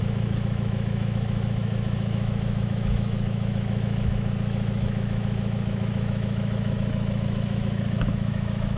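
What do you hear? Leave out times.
Farm tractor engine running steadily as it pulls a plastic mulch layer down the field.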